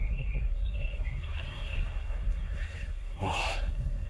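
Birds singing short chirping phrases in the first half over a steady low rumble, then a short breathy burst near the end.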